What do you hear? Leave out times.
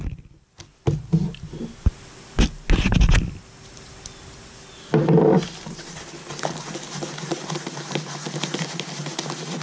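Hands rubbing conditioner into a leather baseball glove: soft rubbing and handling of the leather.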